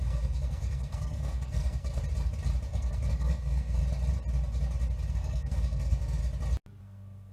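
A car engine running, loud and steady, cutting off suddenly about six and a half seconds in.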